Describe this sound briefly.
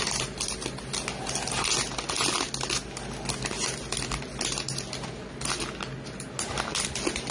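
Foil wrappers of 2020 Panini Absolute football card packs crinkling and tearing as they are ripped open by hand, in irregular crackles.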